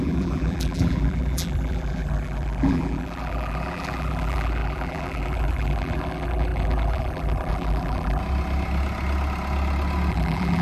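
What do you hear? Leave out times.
Engine running steadily while a silage bagger's bag rack is lowered.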